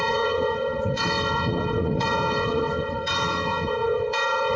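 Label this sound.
church bell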